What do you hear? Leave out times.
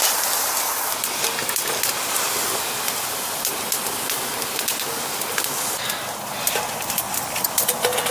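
Small wood fire crackling, with irregular sharp pops over a faint hiss.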